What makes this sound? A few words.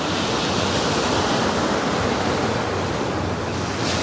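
ocean waves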